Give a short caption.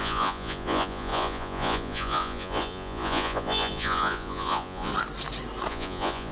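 Close-up chewing of freezer frost into a lapel microphone: a steady run of crisp crunches.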